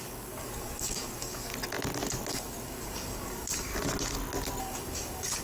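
Computer keyboard keystrokes and mouse clicks: scattered sharp clicks, some in quick runs of two or three, the sharpest about two-thirds of the way through.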